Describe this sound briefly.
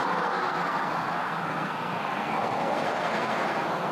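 Porsche Macan Turbo's twin-turbo V6 driving past in Sport Plus mode.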